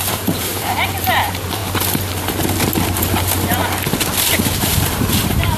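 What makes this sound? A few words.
horse hooves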